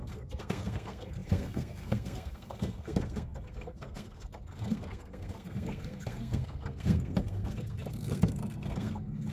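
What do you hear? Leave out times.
Water slapping against a small boat's hull, with wind buffeting the microphone and scattered small knocks.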